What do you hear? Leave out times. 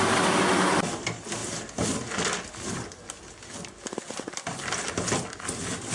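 Electric grape crusher running steadily, its motor driving a belt and two ribbed rollers that crush the grapes.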